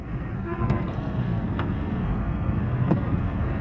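Low, steady rumble of car engine and traffic heard from inside a car's cabin in slow-moving traffic, with three faint clicks.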